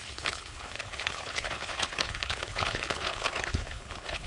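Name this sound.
pouring granules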